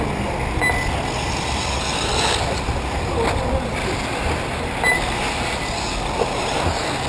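Steady outdoor noise with a few faint clicks and two short, high beeps, about half a second in and about four and a half seconds in.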